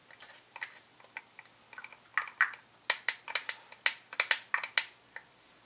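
Wooden craft stick scraping and tapping against a small plastic paint cup as the last of the paint is scraped out: a quick run of sharp clicks in the middle, with a few stray taps either side.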